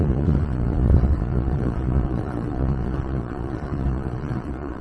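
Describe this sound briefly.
Wind buffeting the microphone of a handlebar-mounted camera on a moving bicycle.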